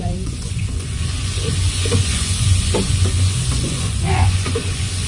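Diced chicken sizzling steadily as it browns in an enamelled pot, stirred now and then with a wooden spatula.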